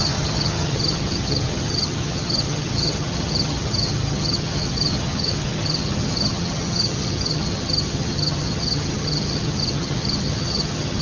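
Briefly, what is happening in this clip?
Insects trilling.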